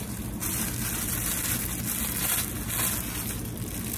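Plastic packaging and a cardboard box rustling as a bagged garment is lifted out, over a steady low hum.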